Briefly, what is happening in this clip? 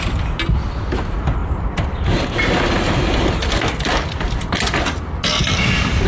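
Cordless drill-driver whining up and down in short runs while working the fixings of a roof skylight frame, with knocks and clatter in between, over a steady low rumble.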